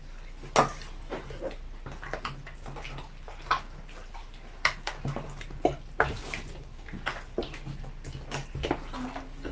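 A wooden spoon and a metal spoon stirring and tossing sauce-coated kimchi vegetables in a plastic basin. Irregular light clicks and knocks of the utensils against the bowl come with wet squishing.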